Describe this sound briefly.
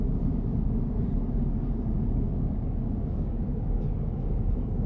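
Steady cabin noise of an Airbus A350-900 in flight: a loud, even rumble of engines and airflow.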